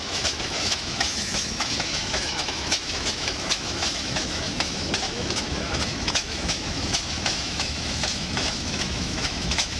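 Empty freight cars, tank cars and covered hoppers, rolling past close by: a steady rumble of steel wheels on rail, with many sharp clicks as the wheels cross rail joints.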